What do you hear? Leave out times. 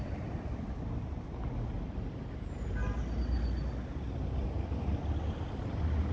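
Steady low outdoor rumble of street background.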